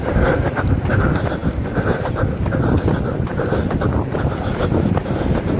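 Heavy breathing and footfalls of a person jogging on sand while carrying the recording phone, in a rough repeating rhythm.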